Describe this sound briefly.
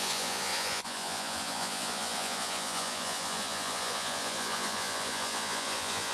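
Small woodland waterfall splashing into a shallow stream, a steady rush of water.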